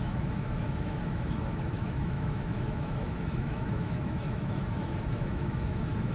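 Cabin noise in a Boeing 787-9 taxiing on its Rolls-Royce Trent 1000 engines, heard from a window seat: a steady low rumble of the engines at taxi power and the airliner rolling along the taxiway.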